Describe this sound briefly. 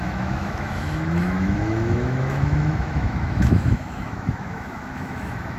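Cars driving past on a road, with a steady background of traffic noise.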